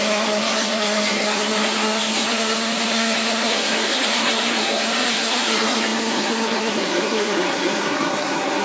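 Ajax Fiori Argo 2000 self-loading concrete mixer's diesel engine running steadily as the machine drives slowly, a constant drone with a steady hum in it. The sound changes abruptly near the end.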